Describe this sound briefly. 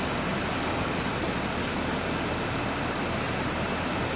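Muddy flash flood surging through a valley, a loud, steady rush of churning water and debris.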